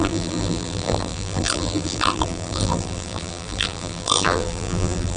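Crisp wafer ice-cream cone being bitten and chewed: a handful of short, scattered crunches, the loudest about three and a half seconds in.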